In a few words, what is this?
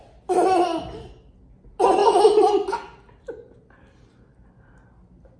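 child laughter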